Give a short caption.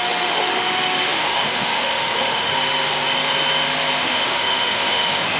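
Giraffe Tools Grandfalls electric pressure washer running, its jet spraying water to rinse foam off a car: a steady hiss of spray with a steady whine under it.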